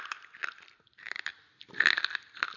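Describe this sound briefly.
Dry slate pieces being bitten and chewed close to the microphone.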